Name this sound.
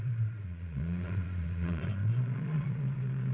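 car engine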